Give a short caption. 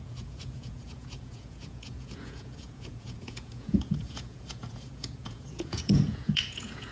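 Small screws being backed out of the reservoir cap of a 1978 Yamaha XS1100 rear brake master cylinder with a small screwdriver, giving quiet, quick metal ticks and clicks.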